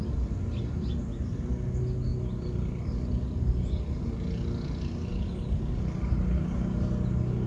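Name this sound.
motor hum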